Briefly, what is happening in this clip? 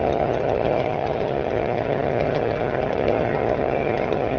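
Model train rolling along its track, a steady running rumble of wheels on rail with faint clicks over the track.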